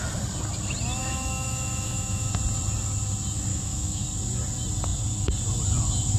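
Steady high-pitched insect chirring from the surrounding field. From about half a second in there is a faint steady whine, and near the end a single sharp click.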